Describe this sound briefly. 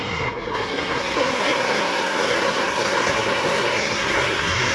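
Electric angle grinder running.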